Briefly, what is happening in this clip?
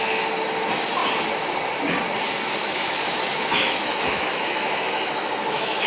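Terrazzo floor tile making machine running: a loud steady mechanical noise with five high-pitched squeals that fall in pitch, two of them long, and a few short knocks.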